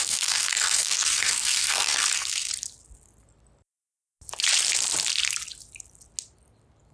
Sound effects > Natural elements and explosions
Water - Pour above a puddle
Pour liquid over a puddle. * No background noise. * No reverb nor echo. * Clean sound, close range. Recorded with Iphone or Thomann micro t.bone SC 420.
basin, bath, bathroom, bowl, caraf, container, crockery, dish, dishes, empty, emptying, glass, gurgle, jug, libation, liquid, pitcher, plants, pot, pots, pour, pouring, puddle, splash, tableware, wash, washing, water, watering